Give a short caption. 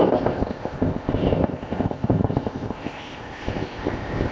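A car driving, with road and wind noise from inside the moving vehicle that swells and dips in loudness.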